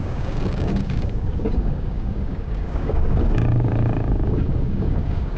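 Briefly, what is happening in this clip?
Timbers of a wooden sailing ship creaking over a steady wash of sea and wind.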